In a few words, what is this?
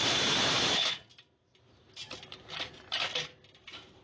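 impact wrench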